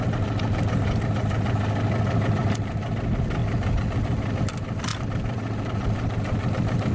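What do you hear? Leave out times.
Small boat's outboard motor running steadily at low speed, a constant deep hum.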